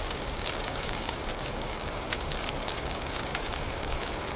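Snowfall ambience: many small, irregular ticks of snow landing over a steady low rumble.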